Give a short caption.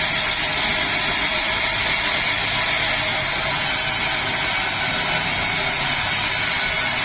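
Band sawmill running steadily, its blade sawing through timber boards.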